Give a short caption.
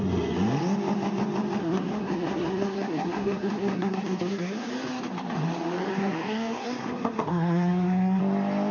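Mitsubishi 4G63 four-cylinder engine under full-throttle drag-strip acceleration, its pitch climbing in each gear and dropping back at every upshift.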